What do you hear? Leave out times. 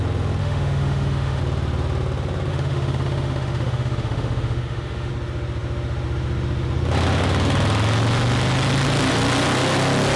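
A 2020 Harley-Davidson Road Glide's Milwaukee-Eight V-twin running on a chassis dyno through a Khrome Werks 2-into-1 exhaust with three-step headers, its pitch falling and rising as the revs change.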